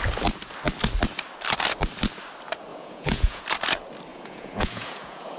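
A volley of shotgun shots at passing ducks, about a dozen in quick, uneven succession over the first five seconds, some loud and close and others fainter, from several hunters' shotguns.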